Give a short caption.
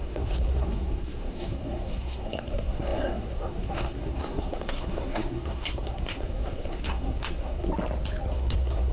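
Close-miked chewing and wet mouth smacks: a steady run of sharp clicks as a mouthful of rice mixed with curry is eaten by hand.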